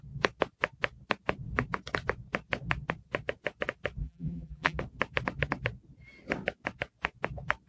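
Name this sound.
remote control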